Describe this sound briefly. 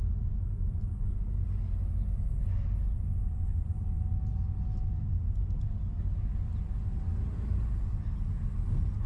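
Steady low rumble of a car's road and engine noise heard from inside the cabin as it drives slowly, with a few faint knocks.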